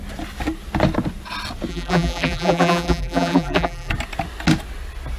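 Irregular wooden knocks and clicks from a wooden machinist's tool chest drawer being handled and opened, with one sharper knock near the end.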